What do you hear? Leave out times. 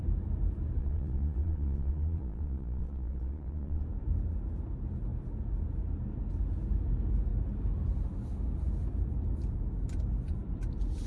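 Car driving: a steady low rumble of road and engine noise.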